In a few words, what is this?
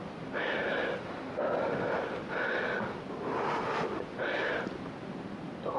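breathing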